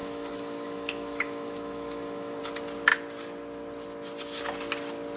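A few light, sharp clicks and taps of a metal spatula against a glass dish, made as fried stuffed potato balls are set down on paper towel to drain. The loudest tap comes near the middle. A steady low hum runs underneath.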